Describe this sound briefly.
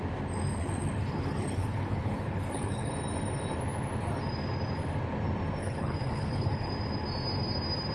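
Cabin sound of a 2011 NABI 416.15 transit bus, its Cummins ISL9 diesel engine and ZF Ecolife automatic transmission running steadily.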